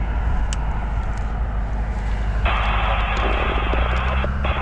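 A light aircraft's piston engine runs with a low, steady drone. About two and a half seconds in, crackly, tinny airband radio audio from a scanner cuts in and breaks off briefly near the end.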